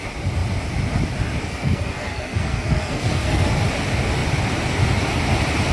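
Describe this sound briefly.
Sea surf breaking and washing up the shore in a continuous rush, with wind buffeting the microphone in a low rumble.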